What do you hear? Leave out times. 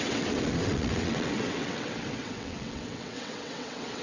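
Ocean surf breaking on a sandy beach.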